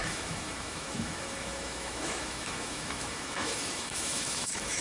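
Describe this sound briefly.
Handling noise as a wooden model ship and small tools are worked by hand.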